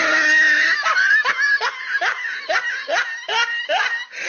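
High-pitched laughter: one long high note, then a quick run of short laughs, a little over two a second.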